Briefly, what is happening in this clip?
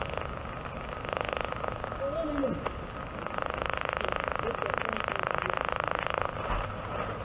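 Ultrasonic leak detector probing an evaporator coil.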